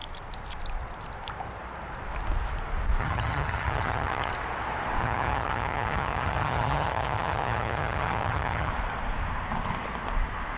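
Wind on the microphone outdoors: a steady low rumble, with a rushing noise that swells through the middle and fades again.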